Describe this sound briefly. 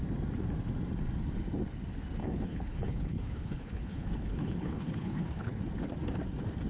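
Steady wind rumble on the microphone over a running vehicle, with a few scattered knocks.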